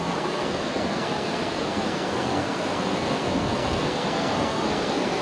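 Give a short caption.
Waterfall pouring into a pool.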